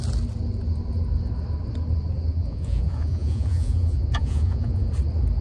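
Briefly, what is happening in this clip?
Wind buffeting the microphone as a steady low rumble.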